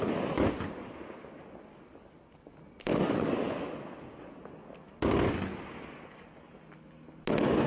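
Flashing Fireworks FF1010 Tsunami consumer aerial firework going off. Four sharp bangs come two to three seconds apart, with a smaller one just after the first, and each bang trails off over a second or two.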